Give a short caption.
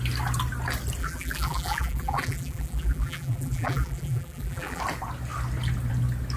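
Calm seawater lapping and trickling against shoreline rocks: faint, irregular little splashes and drips over a steady low hum.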